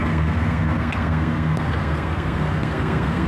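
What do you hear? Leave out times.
Players' brief shouts and calls during a football match, over a steady low rumble like nearby traffic. A few sharp knocks sound.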